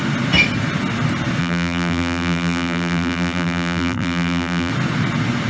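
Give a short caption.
A steady low mechanical drone runs on evenly.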